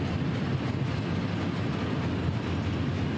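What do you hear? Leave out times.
Double-stack intermodal freight train's container-laden well cars rolling past: a steady, loud rumble of steel wheels on the rails with a clickety-clack over the rail joints.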